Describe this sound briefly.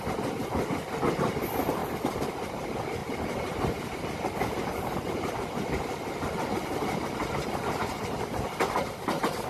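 Passenger train running at speed: the steady rumble and rattle of steel wheels on the rails, with occasional clatter over the track.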